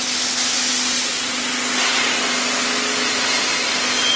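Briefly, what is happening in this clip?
Steady machine noise from a robotic press-brake bending cell: a continuous hiss with a faint hum, broken by a few sharp metallic knocks.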